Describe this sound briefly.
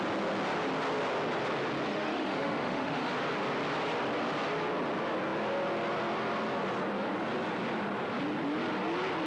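Race car engines running at speed around an oval track, a dense steady din of overlapping engine notes whose pitch rises and falls as the cars go by.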